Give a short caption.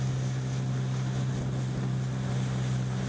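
Outboard motor of a coaching launch running at a steady pitch.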